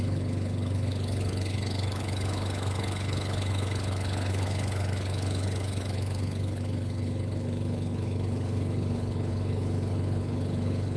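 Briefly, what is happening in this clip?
Engine of a motorized outrigger boat running steadily under way, a loud even drone with a deep hum.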